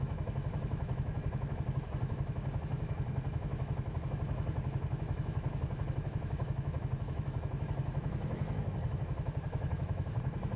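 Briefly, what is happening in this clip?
ATV engine running steadily.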